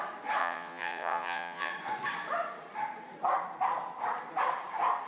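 Dog barking over and over in short, high-pitched yips, about two or three a second, getting louder and more rapid about halfway through.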